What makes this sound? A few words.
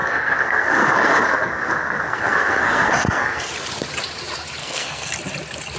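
waves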